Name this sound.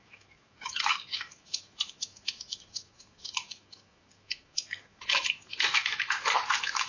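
hands lathering soap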